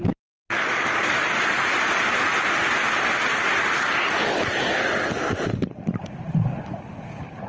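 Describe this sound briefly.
Waterfall rushing and water splashing, heard from a camera dipping in and out of the plunge pool. While the camera is above the surface the waterfall gives a steady, bright rush.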